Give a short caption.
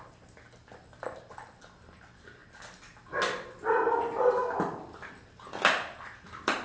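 A Kelpie mix dog chewing raw beef tail, with wet smacking and bone crunching in short irregular bites.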